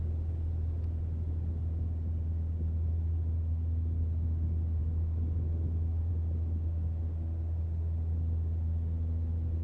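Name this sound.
airplane engine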